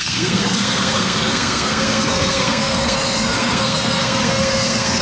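Wet-and-dry vacuum switched on: its motor spins up with a quick rising whine, then runs at a steady pitch over a rushing hiss of air. It is sucking water and rubble out of a hole broken in the floor over a leaking water pipe.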